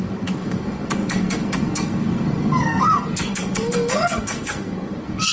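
Indian ringneck parakeet making a quick series of sharp clicks and short rising whistles, then a brief loud harsh squawk near the end, over a steady low hum.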